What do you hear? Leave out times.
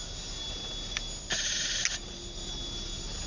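Video camera's zoom motor whirring in four short bursts, with a few sharp handling clicks, over a faint steady background hum.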